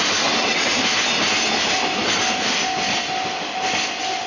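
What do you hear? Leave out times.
Container wagons of a JR Freight train hauled by an EF200 electric locomotive rolling past at speed.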